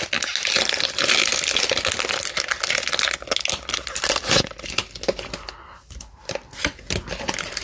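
Foil wrapper of a Pokémon trading card booster pack being torn open and crinkled: a dense, crisp crackle for about five seconds, then sparser, quieter crinkles and clicks.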